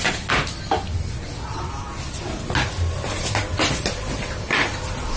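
Single shots from an LDT HK416D battery-powered water gel blaster: three sharp cracks about two seconds apart, with a few fainter clicks between them.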